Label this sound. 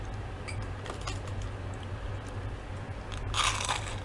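eating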